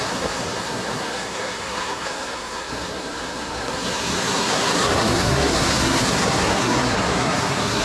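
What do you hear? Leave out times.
Sea waves breaking and washing over concrete tetrapod blocks of a breakwater, with wind buffeting the microphone.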